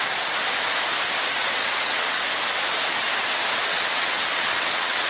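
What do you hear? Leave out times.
Steady hiss of heavy rain together with the rush of flash-flood water pouring across the field.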